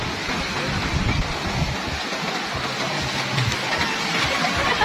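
Surf breaking and washing up a sandy beach: a steady rush of noise.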